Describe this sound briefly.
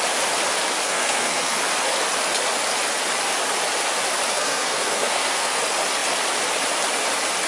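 Flowing water rushing steadily.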